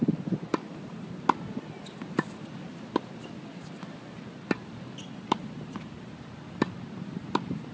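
Tennis ball hit back and forth with rackets in a quick exchange at the net: a string of sharp pops about once a second, some louder than others. A short low rustle comes at the start.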